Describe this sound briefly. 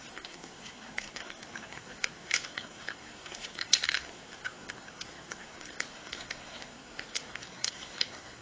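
A ragdoll cat crunching dry kibble: irregular sharp crunches as it chews.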